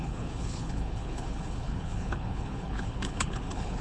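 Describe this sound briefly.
Car moving slowly, heard from inside the cabin: a steady low rumble of engine and tyres with scattered light clicks.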